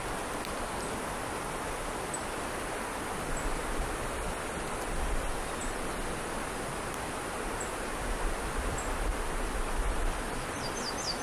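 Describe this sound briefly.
Mountain stream rushing down a steep rocky cascade: a steady, even rush of white water.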